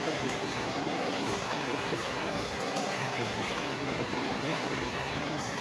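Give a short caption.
Passenger coaches of a train passing close by at speed, their wheels clattering over the rail joints in a steady loud rush of wheel and track noise, with brief high squeals here and there.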